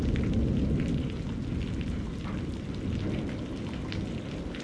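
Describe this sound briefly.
Ambient background soundtrack: low rumbling swells that rise and fade several times over a steady hiss, like distant thunder and rain.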